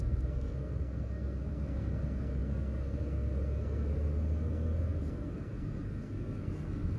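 Car driving, heard from inside the cabin with a side window open: steady low road and engine rumble. The deepest hum drops away about three-quarters of the way through.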